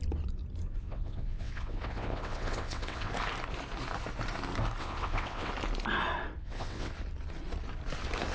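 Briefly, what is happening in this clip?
Close-up chewing and wet lip smacking as food is eaten off the fingers.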